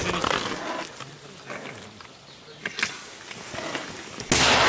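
A mortar fires about four and a half seconds in: one sharp, loud report followed by a long rolling echo that dies away slowly. Before it, the echo of an earlier shot fades out over the first second, with a few faint knocks and a small crack about three seconds in.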